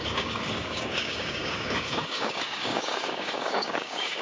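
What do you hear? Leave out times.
Heavy machinery working.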